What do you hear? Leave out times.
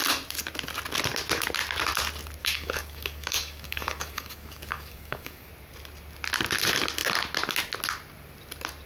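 Metallized anti-static bag crinkling in irregular bursts as it is torn open and handled.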